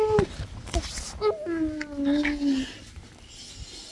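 Drawn-out, whiny vocal sounds from a person: a short held note at the start, then a longer one of about a second and a half that slowly drops in pitch, followed by quiet.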